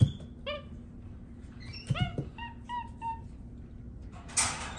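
Capuchin monkey giving short, high, falling chirps and squeaks, with a quick run of three or four in the middle, while it peels a banana. A couple of soft knocks and a brief hiss-like rustle come near the end.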